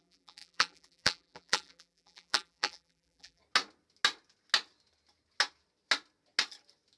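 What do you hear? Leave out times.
Wood-carving chisel driven into a wooden block by repeated hammer blows.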